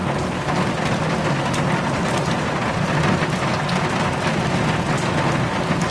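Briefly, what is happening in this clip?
Steady rain, a dense patter of many drops hitting hard surfaces.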